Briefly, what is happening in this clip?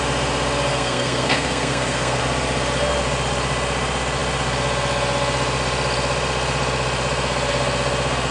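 JCB tracked excavator's diesel engine running steadily at a constant pitch.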